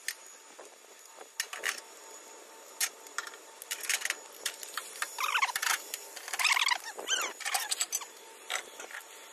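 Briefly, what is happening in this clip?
Irregular clinks, clicks and knocks of hand tools on the metal fittings and parts of a mini excavator during hydraulic hose repair work.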